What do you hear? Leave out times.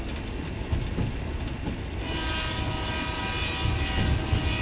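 A moving train heard from on board, with a steady low rumble throughout.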